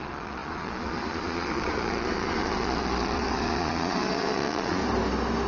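A passing vehicle: a rumble that swells from about half a second in, holds through the middle and eases near the end.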